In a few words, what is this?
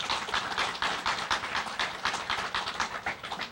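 applause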